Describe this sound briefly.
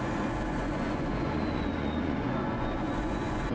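Steady noise of an F-16's jet engine and rushing air heard inside the cockpit, with a high whine that wavers up and down in pitch.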